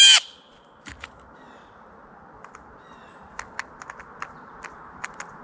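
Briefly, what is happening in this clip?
Blue jay giving harsh, loud calls.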